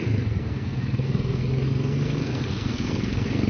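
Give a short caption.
Street traffic: engines of motorcycles, motorcycle tricycles and a jeepney running close by, a steady low engine hum.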